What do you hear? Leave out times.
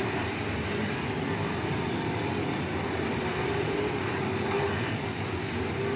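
A pack of figure-8 race car engines running together on the track, a loud, steady mass of engine noise.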